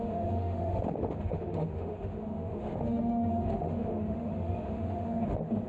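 John Deere 350D excavator's diesel engine and hydraulics running steadily, heard from inside the cab, with short clunks and rattles about a second in and again near the end.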